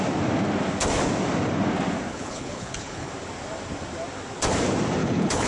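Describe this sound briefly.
Short-barrelled AR-15 carbine (11.5-inch barrel, muzzle brake) firing five single shots, each trailing off in an echo.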